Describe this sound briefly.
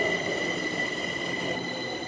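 Kaohsiung MRT train pulling into the station.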